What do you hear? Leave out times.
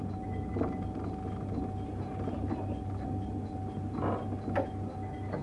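Cab of a stationary 711 series electric train.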